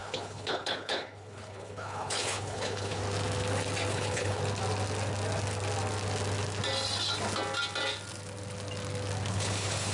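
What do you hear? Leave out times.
Rice being stir-fried in a wok: a steady sizzle.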